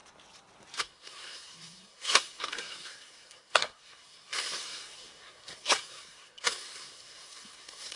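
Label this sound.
spade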